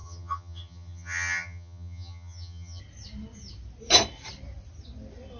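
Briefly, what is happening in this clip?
Chickens clucking and a rooster crowing, with small birds chirping and a couple of sharp knocks.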